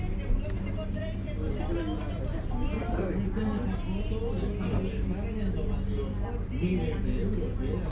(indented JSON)
{
  "title": "Murcia, Murcia, Spain - bar of the train station",
  "date": "2016-03-09 12:00:00",
  "description": "A train station cafe with people talking and a tv set.",
  "latitude": "37.97",
  "longitude": "-1.13",
  "altitude": "47",
  "timezone": "Europe/Madrid"
}